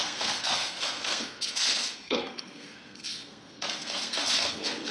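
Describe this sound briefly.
Paintbrush scrubbing Gripper primer onto a pink foam board in runs of quick, scratchy strokes.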